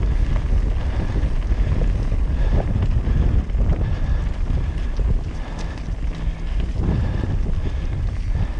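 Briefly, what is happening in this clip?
Wind buffeting a helmet-mounted camera's microphone on a mountain bike descent, a steady heavy rumble, with the crunch and rattle of tyres over loose gravel and stones.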